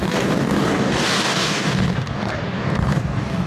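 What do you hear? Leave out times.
Aerial fireworks display.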